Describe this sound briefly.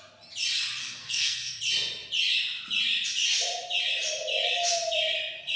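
A brood of budgerigar chicks, about 19 days old, chirping rapidly and almost without pause.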